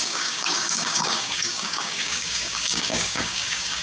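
Rain on forest foliage: a steady hiss with irregular drips and ticks on the leaves.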